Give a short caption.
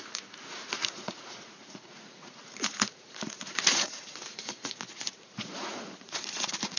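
Clear plastic shrink-wrap being picked at, torn and peeled off a cardboard DVD box set, with irregular crinkling and crackling.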